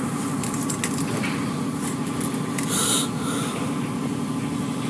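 Automatic car wash machinery running with a steady low hum, and a short hiss about three seconds in.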